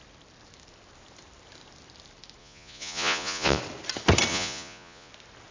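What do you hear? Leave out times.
A wounded man collapsing onto a stone floor: a scuffle of cloth and movement.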